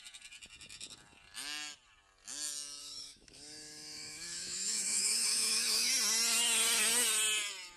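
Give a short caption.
HPI Baja 1/5-scale RC buggy's two-stroke petrol engine revving up and down in repeated loud bursts, dropping back to a lower, quieter running pitch between them.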